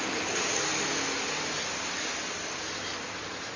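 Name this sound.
traffic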